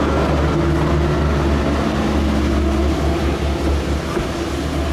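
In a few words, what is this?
train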